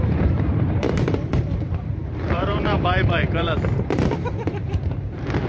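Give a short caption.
Aerial fireworks shells bursting in quick succession over a continuous low rumble, with people's voices calling out now and then above the bangs.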